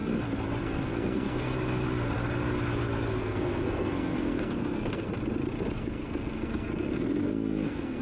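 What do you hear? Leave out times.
KTM 250 dirt bike engine working through rough singletrack.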